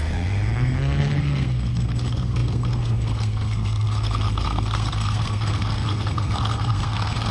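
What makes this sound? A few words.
RC plane motor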